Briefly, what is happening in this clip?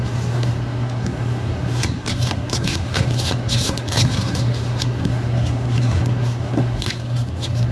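A deck of playing cards being shuffled and handled by hand.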